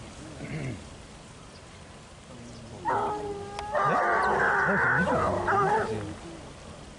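A pack of scent hounds giving tongue on a hare's trail. It is quiet for the first few seconds, then several bays overlap for about three seconds, and the chorus starts again just before the end.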